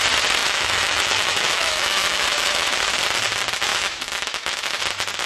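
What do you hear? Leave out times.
Ground fireworks fountains spraying sparks.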